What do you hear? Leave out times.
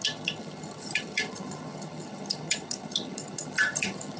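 Wire balloon whisk stirring a little liquid in a small glass bowl: its wires tick lightly and irregularly against the glass.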